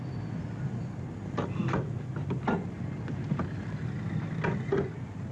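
About half a dozen sharp clicks and knocks at irregular intervals as the case of a portable radio set is handled, its lid open and its insides reached into. Steady hiss of an old film soundtrack underneath.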